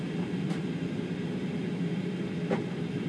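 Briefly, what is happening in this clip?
Steady cabin noise inside an Airbus A320 airliner in flight: the even rush of engines and airflow, with a few faint clicks.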